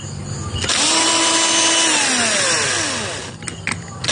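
Cordless drill/driver turning a screw on a circuit board. Its motor spins up about a second in, runs steadily, then slows down with falling pitch. A few clicks follow, and it starts again near the end.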